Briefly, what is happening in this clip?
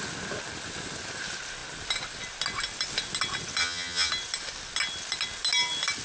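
A metal spatula clanks and scrapes against a steel wok over and over while chopped garlic and chillies sizzle in hot oil.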